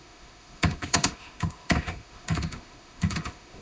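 Computer keyboard being typed on in short bursts of a few keystrokes each, starting about a second in.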